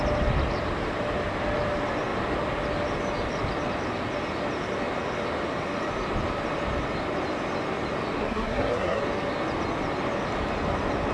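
Distant Boeing 747-8F's four GEnx-2B turbofan engines at takeoff thrust during the takeoff roll: a steady rumble, with a faint tone coming and going.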